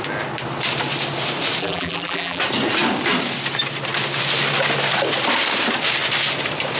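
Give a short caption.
A plastic trash bag rustling and crinkling again and again as it is handled and rummaged through, over a steady low hum.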